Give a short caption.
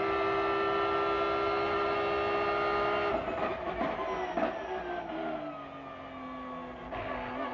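BMW M3 GT2 race car's engine heard from on board, held at high revs flat out down the straight.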